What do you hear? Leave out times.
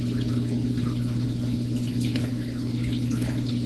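Reef aquarium's circulation pump or filter humming steadily, with water moving and trickling in the tank and faint scattered crackles.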